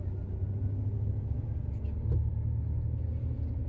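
Steady low rumble of a long-distance bus on the road, heard from inside the passenger cabin, with a single knock a little over two seconds in.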